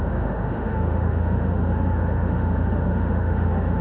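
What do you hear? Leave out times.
Toyota Innova Reborn's AC blower motor running at low fan speed.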